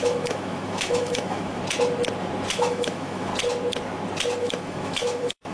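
INTRAcel fractional radiofrequency microneedle handpiece firing pulse after pulse, about one a second. Each pulse is a sharp click as the needles go in, a short beep while the RF current flows, then another click as they retract.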